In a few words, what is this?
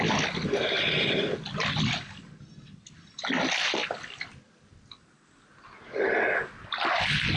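canoe paddle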